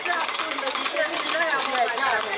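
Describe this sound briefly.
Dense rapid clatter and jingling of horses ridden along a paved street.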